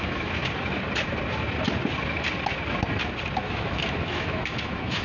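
Silver carp being cut on a boti, an upright curved blade: irregular crackling clicks as the blade shears through scales and flesh, over steady background noise.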